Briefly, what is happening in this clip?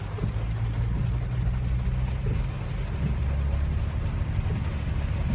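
Inside the cabin of a 2016 Audi Q5 3.0 TDI driving slowly in heavy rain: rain on the roof and windshield.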